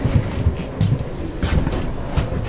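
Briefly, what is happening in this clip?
Footsteps thudding on the floor of a travel trailer as people walk down its hallway.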